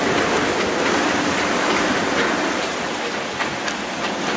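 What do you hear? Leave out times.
Hurricane wind howling through a sailboat's rigging at anchor: a steady rushing noise.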